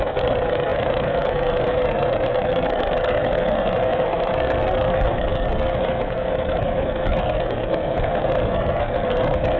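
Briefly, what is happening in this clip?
Motorcycle engine running at a steady cruise, heard from a bike-mounted camera, over constant wind and road noise.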